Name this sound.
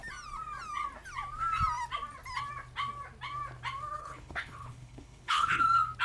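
puppy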